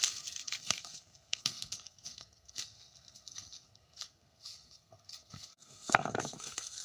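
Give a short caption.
Footsteps and brushing through dry fallen leaves and twigs.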